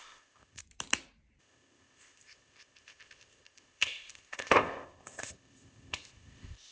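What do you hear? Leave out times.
Plastic art marker caps and barrels being handled: a few sharp clicks spread out.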